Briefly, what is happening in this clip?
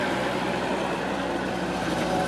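Minneapolis-Moline G-1050 tractor's diesel engine running steadily under load while pulling a hay rake.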